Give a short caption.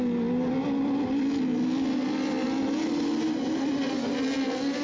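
Engines of 2000cc sprint-class autocross cars racing on a dirt track, held at high revs.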